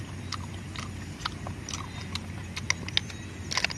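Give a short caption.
Someone eating cooked snails: quiet chewing and small clicks and taps of snail shells picked with a toothpick.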